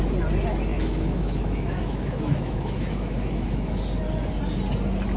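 Steady low rumble of a high-speed train carriage's interior while under way, with indistinct passenger chatter in the background and a couple of brief small knocks.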